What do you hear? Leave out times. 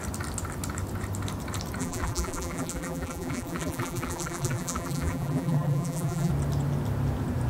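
Opossum lapping yogurt.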